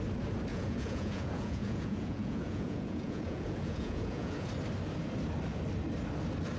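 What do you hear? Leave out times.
Freight train of flatcars loaded with large pipe rolling past at close range: a loud, steady noise of steel wheels on rail with scattered clicks.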